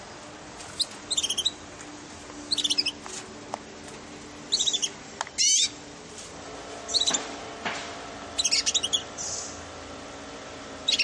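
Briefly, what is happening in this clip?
Young Russian canaries chirping.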